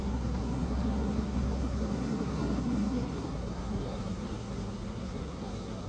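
Diesel engine of a multi-axle trial truck running as it rolls slowly past close by, a steady low engine note that eases off a little about three seconds in.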